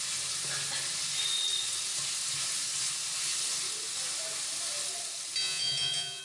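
Garlic and ginger sizzling steadily in hot oil in a steel kadhai as they are stirred with a spatula. Near the end comes a quick run of ringing metal clanks as the spatula knocks against the pan.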